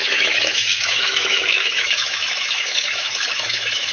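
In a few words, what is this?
water tap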